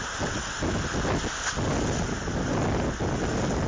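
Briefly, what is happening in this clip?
Surf washing as a steady hiss.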